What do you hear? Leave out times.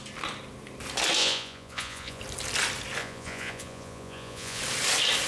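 Wet rustling and squishing in irregular bursts, as hands work salted napa cabbage for kimchi, over a faint steady low hum.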